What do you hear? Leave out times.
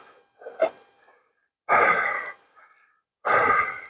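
Heavy breathing close to the microphone: several long breaths and sighs. A few sharp clicks and knocks of wooden hive parts being handled come between them.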